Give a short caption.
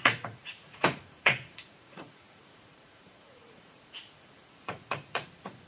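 Hand hammer striking bamboo roof poles and the hut's wooden frame as the bamboo roof is fixed in place. A few scattered blows come first.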